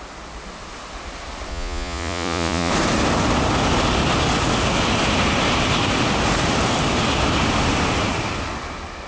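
Shinkansen bullet train passing through a station at high speed without stopping: a rushing roar of air and wheels that builds from about one and a half seconds in, stays loud for about five seconds, then fades, over a steady hiss of heavy rain.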